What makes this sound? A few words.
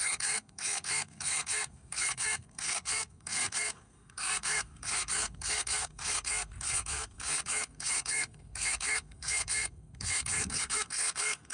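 electric pruning shears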